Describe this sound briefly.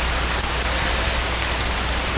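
Steady rushing water noise, dense with small crackles and clicks.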